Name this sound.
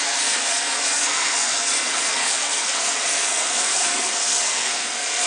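steam locomotive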